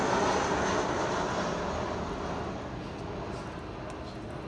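Steady engine noise from a passing vehicle, loudest at the start and slowly fading away.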